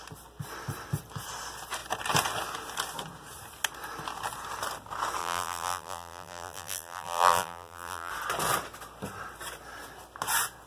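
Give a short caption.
Close handling noises.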